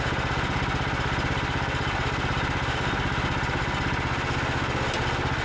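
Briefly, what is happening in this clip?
Small gas engine of a Woodland Mills portable bandsaw sawmill running steadily, not cutting.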